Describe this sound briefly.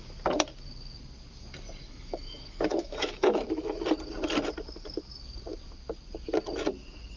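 Thin plastic bottle crackling and knocking in short bursts, again and again, as a hot soldering-iron tip is pushed through its wall to melt holes. Insects chirp steadily in the background.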